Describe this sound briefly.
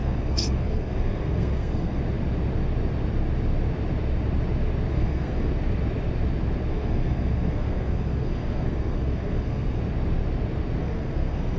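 Steady low rumble of a truck's engine and tyres on the road, heard from inside the cab while cruising at speed.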